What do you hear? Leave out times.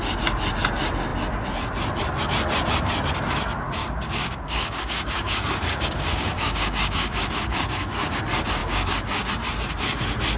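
A stiff brush scrubbing car seat upholstery and carpet with detergent, in quick back-and-forth strokes with a few brief pauses.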